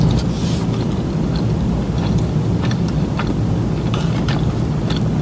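Close-miked chewing of a mouthful of Chipotle burrito bowl (rice and meat), with small wet mouth clicks scattered throughout, over a steady low hum.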